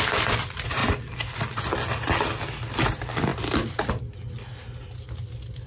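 Wig packaging crinkling and rustling as the wig is unwrapped from its net by hand, with sharp crackles, loudest at the start; it stops about three and a half seconds in.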